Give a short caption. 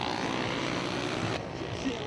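Motorcycle engine revving hard, its pitch climbing and falling several times.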